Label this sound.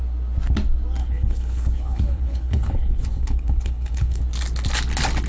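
card pack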